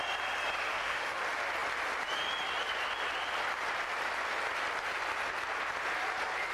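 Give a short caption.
Large crowd applauding and cheering, a steady dense clapping throughout.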